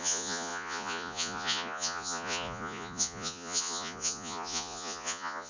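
Fish-bladder hotpot broth boiling in its pot: a steady bubbling hiss with many small sharp pops and clicks scattered through it.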